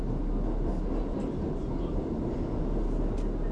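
Steady rumble of a New York City subway 1 train car running through the tunnel, heard from inside the car: wheels on the rails and the car's running gear.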